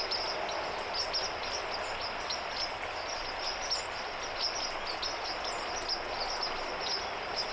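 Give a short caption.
Outdoor woodland ambience: a steady chorus of rapid, high-pitched chirps over a broad hiss.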